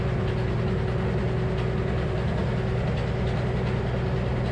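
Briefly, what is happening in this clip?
Old Frick sawmill running steadily between cuts: the constant drone of its power unit and spinning circular blade, with a strong steady hum.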